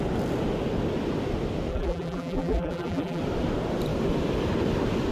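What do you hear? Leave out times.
Ocean surf washing up a sandy beach, with wind buffeting the microphone: a steady noise without breaks.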